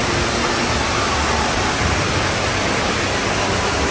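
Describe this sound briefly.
Steady rushing hiss of water from fountain jets in an indoor pool.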